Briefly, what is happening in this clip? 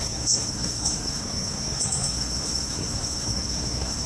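Steady high-pitched drone of an insect chorus.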